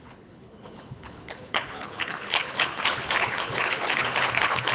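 Audience applause, starting about one and a half seconds in with scattered claps and quickly building to steady clapping.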